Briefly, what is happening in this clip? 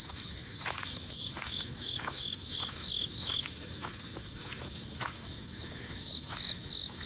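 Night insects calling: one continuous high, shrill trill, with runs of quick pulsed chirps just below it that come and go, and occasional soft clicks.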